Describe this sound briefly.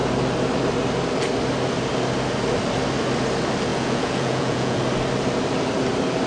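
A steady machine hum with a low pitched drone that wavers slightly in pitch, and a few faint clicks.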